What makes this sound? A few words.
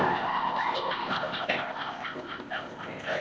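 audience laughter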